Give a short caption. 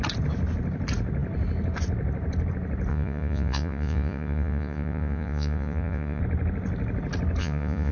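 Steady low hum of a running motor, under scattered light clicks and ticks as a handline is worked in a small wooden outrigger boat.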